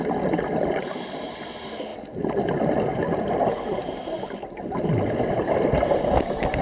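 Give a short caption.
Scuba diver breathing through a regulator underwater.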